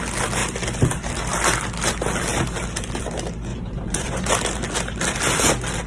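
Crinkling and rustling of packing wrap being handled and pulled open by hand, in irregular crackly bursts.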